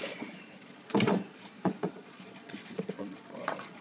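Scattered knocks and clatter of a glue container being handled on a wooden table, with a brief rustle at the start. The loudest, sharpest knock comes a little over half a second in.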